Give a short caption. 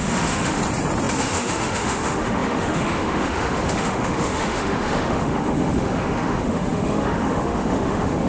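Steady wind noise on the microphone over the running rumble of a passenger express train at speed, heard from an open door or window.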